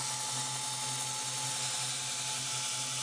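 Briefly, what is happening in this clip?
Belt grinder running steadily with a 100-grit belt, a steel chopper blade held against the slack top of the belt: an even grinding hiss over the hum of the motor. This is rough-grinding the edge bevels, rolling the cutting edge in.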